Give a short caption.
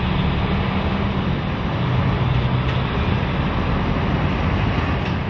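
Diesel semi-truck tractor hauling a shipping container on a chassis trailer, its engine running steadily as it drives slowly past, the engine note shifting a few times.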